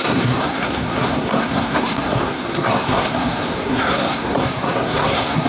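Bread dough being kneaded by hand on a wooden board in a rubbing motion: faint, irregular soft slaps and rubs of the dough against the wood, about one a second.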